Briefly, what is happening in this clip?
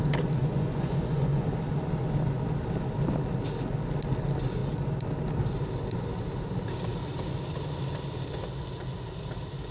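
Wind and road rumble picked up by a bicycle-mounted camera while riding, with a thin high whirr and a few sharp clicks.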